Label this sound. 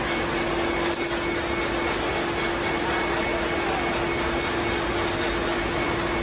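milling machine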